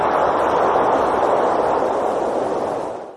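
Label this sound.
wind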